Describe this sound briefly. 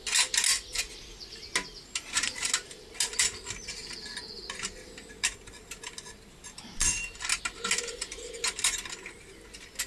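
Metal toy cash register being handled and turned over: its metal parts and key levers click and rattle in quick runs, with a few knocks against the body.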